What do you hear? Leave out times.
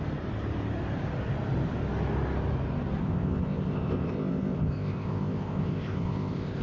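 City street traffic on a wet road.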